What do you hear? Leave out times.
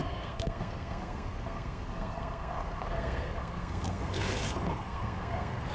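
A small pocket knife working at a plastic-wrapped cardboard box.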